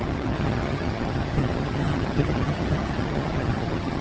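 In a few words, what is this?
microphone noise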